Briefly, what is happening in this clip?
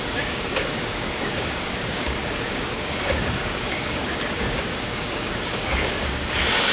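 A hand tap turned by a tap wrench, cutting threads into a drilled hole in a steel railroad spike. It is faint: a few scattered soft clicks and scrapes over a low hiss.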